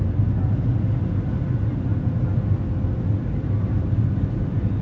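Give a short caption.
Jet engines of a Southwest Airlines Boeing 737 at takeoff power, heard inside the cabin over the wing as the plane lifts off and climbs: a loud, steady low rumble with a faint steady hum above it.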